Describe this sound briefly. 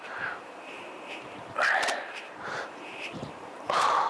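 A man breathing hard from exertion.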